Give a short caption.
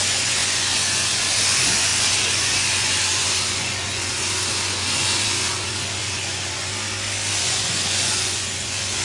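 Electric sheep-shearing handpieces running steadily, the comb and cutter buzzing through merino fleece over a constant low hum; the hiss of the cutting rises and falls as the blows go through the wool.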